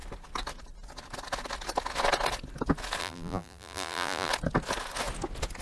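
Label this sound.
packaging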